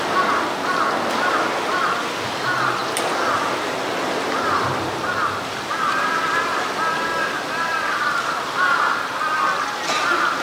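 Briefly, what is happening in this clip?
Outdoor ambience of a steady rushing noise like flowing water, with faint distant voices coming and going.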